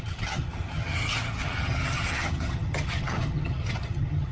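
Crumpled brown kraft packing paper rustling and crinkling in short bursts as it is pulled back inside a cardboard box, over a low steady rumble.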